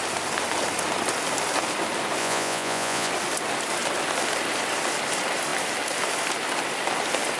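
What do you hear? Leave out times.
Rain falling steadily on a truck camper, a dense patter of drops.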